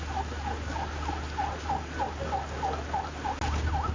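Heavy rain falling steadily. Over it comes a short swooping tone repeated about three to four times a second.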